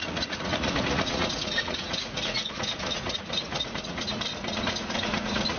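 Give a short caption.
Caterpillar 320D2 hydraulic excavator's diesel engine running steadily, with a fast, even clatter throughout.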